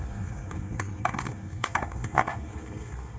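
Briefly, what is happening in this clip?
Flakes of dry clay being handled and dropped onto a pile in a basin, giving sharp, irregular clicks and clinks, over a steady low rumble.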